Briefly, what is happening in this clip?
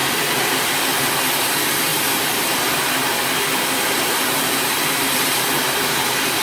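Shop vac running the suction of a Squeaky Clean MK3 record-cleaning machine's vacuum arm, pulling rinse water off a record.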